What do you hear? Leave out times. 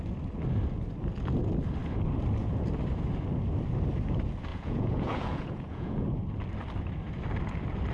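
Wind rushing over the camera's microphone as a mountain bike descends a dirt singletrack, with the rumble of the tyres and scattered knocks and rattles of the bike over bumps.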